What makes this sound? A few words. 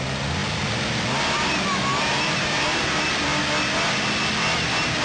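car engine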